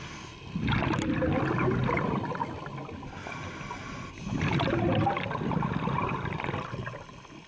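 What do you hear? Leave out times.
Scuba diver breathing through a regulator underwater: a short hiss on each inhale.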